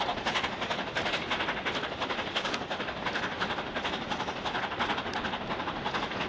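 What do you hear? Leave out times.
BR Standard Class 7 'Britannia' steam locomotive 70013 Oliver Cromwell working hard at the head of its train, heard from a carriage window with the rush of the train's passage on the microphone. Through it runs a constant rapid clicking: char thrown out of the smokebox pelting the camera.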